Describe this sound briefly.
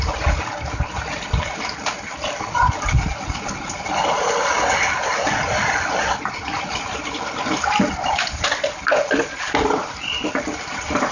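A watery rice-and-lentil mixture for khichuri cooking in a marble-coated pot, with liquid bubbling and sloshing. Scattered knocks and clicks come through as whole spices are dropped in and the pot and spatula are handled.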